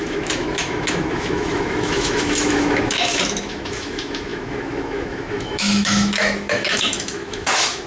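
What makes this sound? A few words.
ratchet wrench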